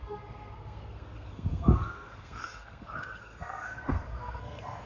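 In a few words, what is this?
animal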